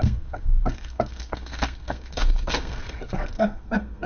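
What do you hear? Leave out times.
Trading cards being flipped through by hand, in quick clicks and snaps, with crinkling from a torn foil card-pack wrapper.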